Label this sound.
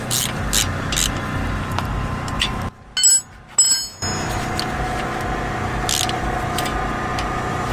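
ratchet wrench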